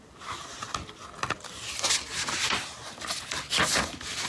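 Paper rustling as a page of a picture book is turned and handled, with a handful of sharp crackles of the paper.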